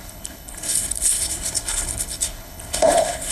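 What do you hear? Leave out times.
Light rustling and scattering sounds of whole sea bream being salted and handled in an oven dish.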